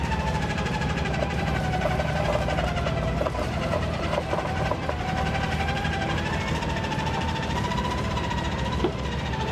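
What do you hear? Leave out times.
Modified Jeep Wrangler's engine running at low revs as it crawls up a steep mud slope, with a wavering whine that rises and falls with the throttle.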